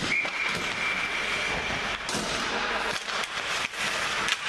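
Ice hockey play at a faceoff: skates scraping the ice and sharp clacks of sticks and puck, several of them in the second half, over a steady rink noise. A thin, steady high tone sounds for about two seconds near the start.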